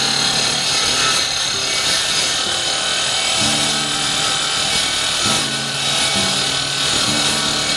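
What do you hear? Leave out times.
Sliding compound miter saw running and cutting through steel stock: a loud, steady, high-pitched cutting noise.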